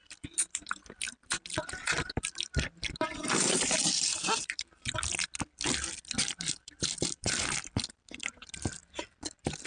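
Close-up eating sounds: crisp golgappa puri shells crunching and mouths chewing, with the clink of a fork working noodles in a steel plate. Many sharp crackles, densest and loudest about three and a half seconds in.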